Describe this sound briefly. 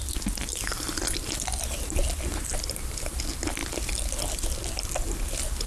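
Close-miked eating sounds of biting into and chewing a peach-shaped wagashi (Japanese sweet with a bean-paste filling), a dense run of many small mouth clicks.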